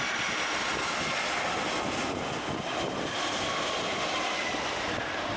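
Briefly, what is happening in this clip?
Jet2 Boeing 757's twin jet engines passing low overhead on final approach: a loud, steady jet noise with a faint whine that slowly drops in pitch. Gusts of wind buffet the microphone.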